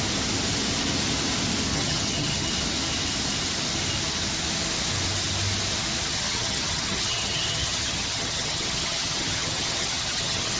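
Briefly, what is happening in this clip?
Automatic car wash machine working on a car.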